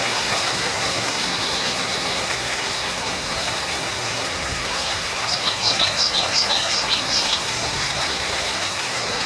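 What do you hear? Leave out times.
Water from a small rock-garden fountain cascading steadily into its pool, a continuous splashing rush.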